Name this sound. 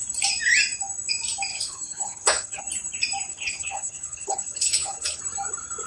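ticking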